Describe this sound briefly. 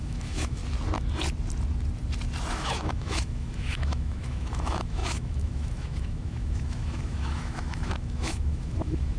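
Hands kneading, stretching and pressing blue textured slime, making irregular crackles, pops and squishes.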